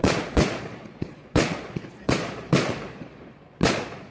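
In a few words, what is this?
fireworks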